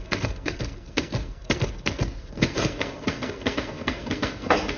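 Manual typewriter being typed on: sharp key strikes clacking in quick, uneven runs.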